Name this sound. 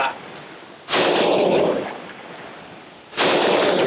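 rifle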